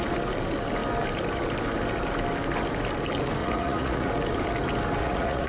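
Steady outdoor city ambience: an even hiss with a few faint scattered ticks.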